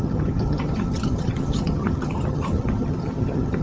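Close-up chewing with the mouth closed, with faint, scattered crunchy clicks over a low, steady hum.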